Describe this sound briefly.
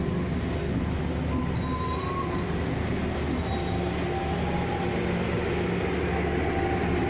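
Passenger train coaches rolling past as the train pulls out of the station: a steady rumble of wheels on rail with a few short, high squeals.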